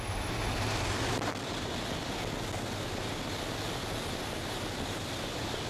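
Shinkansen bullet train passing through a station at high speed close by: a loud rush of air and wheels that builds quickly, with a sharp thump about a second in, then a steady roar with a faint high whine as the long train goes by.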